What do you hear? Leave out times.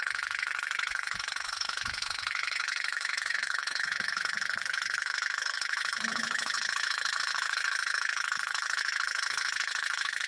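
Pop-pop boat running: its small steam boiler pops in a rapid, steady, even putt-putt that drives the boat along.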